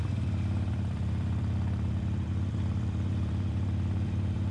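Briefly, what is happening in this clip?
2020 Harley-Davidson Forty-Eight's air-cooled 1200 cc V-twin, breathing through Khrome Werks slip-on mufflers, running under way at a steady cruise. The exhaust note holds steady.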